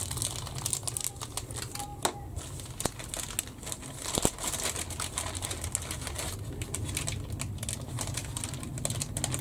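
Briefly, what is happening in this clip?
Clear plastic bag crinkling and rustling in irregular bursts as it is handled and pulled open around a plastic model-kit sprue, with a steady low hum underneath.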